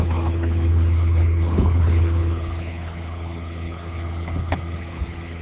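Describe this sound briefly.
Steady low hum of the Grinch inflatable's 12-volt blower fan running as the inflatable fills, heard inside a car.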